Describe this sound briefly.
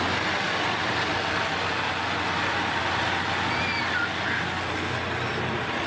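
Garden hose with a spray nozzle running, a steady hiss of water filling a plastic kiddie pool.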